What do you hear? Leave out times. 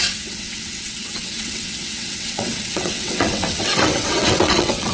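Shrimp and scrambled egg frying in a pan, a steady light sizzle, with several sharp metal clanks as pans and a coffee pot are moved about on the gas stove grate.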